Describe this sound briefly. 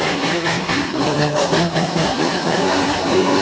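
Pit bike engine running under throttle as it is ridden, its pitch rising and falling over and over with the revs.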